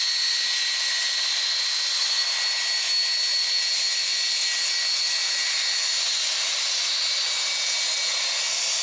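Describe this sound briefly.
Boeing 757's twin jet engines running at low power as it taxis along the runway: a steady, high-pitched whine over a rushing hiss.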